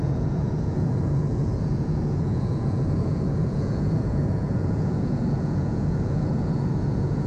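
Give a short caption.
Steady loud rumble and rushing noise with a low steady hum, as heard inside a sailplane cockpit on a training flight.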